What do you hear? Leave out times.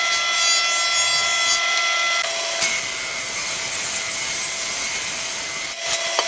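Hitachi jointer-planer running, its cutterhead planing a wooden board with a steady high whine over the hiss of cutting; the whine shifts in tone a couple of times as the board passes.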